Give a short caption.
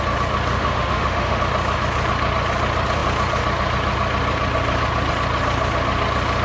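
Steady droning hum with a high whine over it, like a motor or engine idling.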